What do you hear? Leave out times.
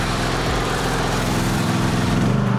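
A small engine running steadily.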